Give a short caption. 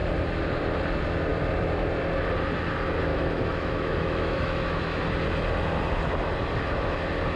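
Husqvarna Svartpilen 401's single-cylinder four-stroke engine through its stock exhaust, running at a steady cruise.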